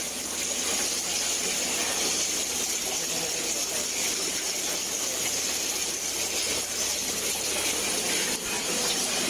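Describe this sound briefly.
Steady rushing and bubbling of water in aquarium tanks, from air stones and filter outflows running.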